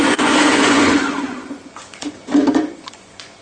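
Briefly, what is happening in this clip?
Food processor motor running steadily under load as it purées chicken liver pâté.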